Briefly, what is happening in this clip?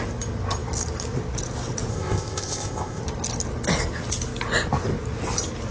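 Two dogs play-fighting.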